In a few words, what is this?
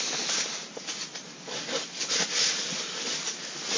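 handling noise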